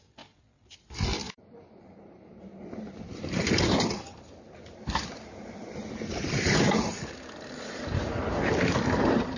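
Mountain bike tyres rolling over packed dirt near the camera, a noise that swells and fades several times, with a sharp click about four and a half seconds in.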